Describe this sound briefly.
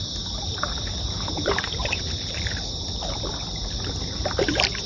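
Paddle strokes on calm water from a stand-up paddleboard.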